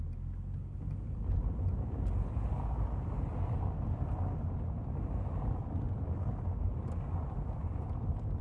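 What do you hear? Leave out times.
Car engine and tyre noise while driving slowly.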